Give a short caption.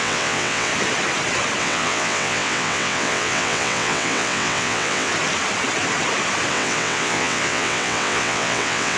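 Mountain stream rushing over rocks and down a small waterfall: a steady, unbroken rush of water.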